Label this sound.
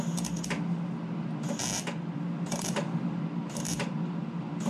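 MIG welder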